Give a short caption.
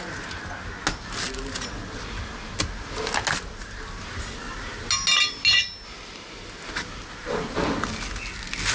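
A chopping knife striking a coconut in scattered sharp knocks.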